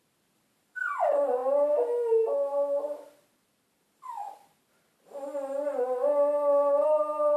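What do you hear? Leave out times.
Cairn terrier howling: a short faint call.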